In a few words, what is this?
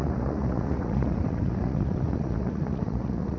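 wind noise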